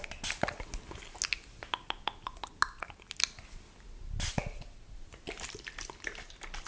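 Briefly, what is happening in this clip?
Fine-mist spray bottle of micellar water pumped over and over close to the microphone.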